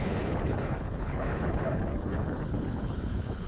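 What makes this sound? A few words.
motorcycle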